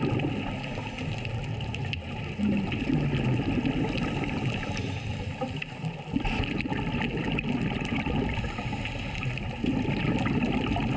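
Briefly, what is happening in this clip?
Scuba diver breathing through a regulator, heard underwater.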